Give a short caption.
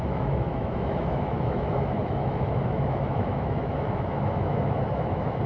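Sotetsu 20000 series electric train running on the rails, heard from the driver's cab.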